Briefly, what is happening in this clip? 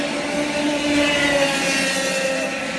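Several 100cc two-stroke racing kart engines lapping the circuit, their notes rising and falling as they accelerate, lift off and pass, often overlapping.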